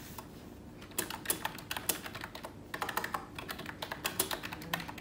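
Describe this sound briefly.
Typing on a keyboard with round, typewriter-style keycaps.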